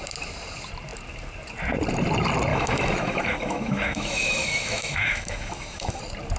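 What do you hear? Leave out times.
Scuba breathing heard underwater.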